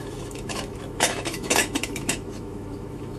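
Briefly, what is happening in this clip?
Prestige pressure cooker lid being fitted and locked shut.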